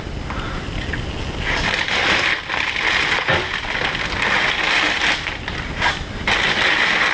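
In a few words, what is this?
plastic wrap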